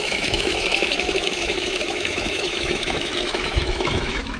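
Water splashing in a bucket as something is washed in it, a steady sound that dies away near the end.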